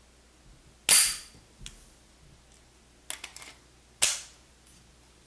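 Sharp metallic clacks from a Glock 23 pistol being handled: two loud clacks about three seconds apart, each with a brief ring, and a few lighter clicks between them.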